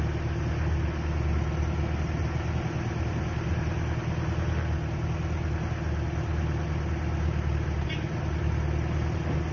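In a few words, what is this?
jeep engine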